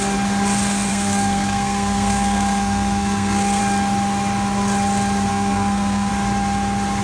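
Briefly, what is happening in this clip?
CNC milling machine running a Kennametal 5720VZ16 3-inch shell mill through a face-milling cut on a metal block. It makes a steady cutting hum with a few fixed-pitch tones over a hiss of coolant spray and chips.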